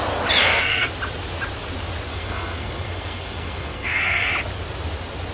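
A bird calling: two short calls of about half a second each, one near the start and one about four seconds in, with a few fainter calls between them.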